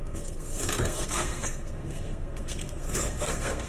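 Cleaver chopping dried chilies on a wooden cutting board: a few light, separate knocks, the sharpest about a second in and a quick cluster near the end.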